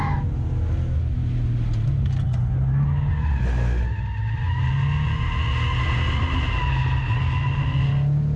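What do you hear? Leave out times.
Toyota 86's flat-four engine running hard while its tyres squeal in a slide, heard from inside the cabin.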